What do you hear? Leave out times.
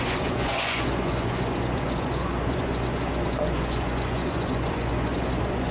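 A gloved hand handling seashells in a resin-filled plastic mold.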